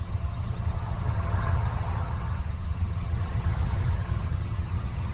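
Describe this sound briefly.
Drivetrain and road noise heard from under a moving 2019 Chevrolet LCF 4500 box truck.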